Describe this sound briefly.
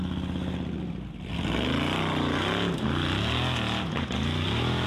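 Formula offroad racing car's engine revving hard, its pitch sweeping up and down again and again as the throttle is worked.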